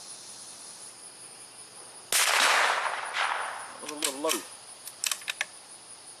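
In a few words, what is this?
rifle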